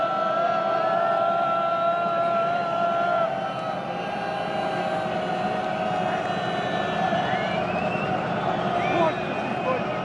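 Football crowd in the stand chanting together on one long held note, with scattered shouts and whistles over it.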